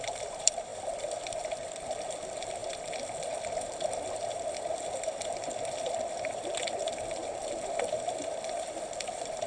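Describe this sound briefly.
Underwater reef ambience: a steady, muffled rush of water noise with faint clicks scattered through it.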